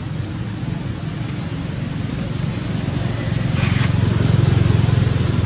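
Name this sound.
vehicle engine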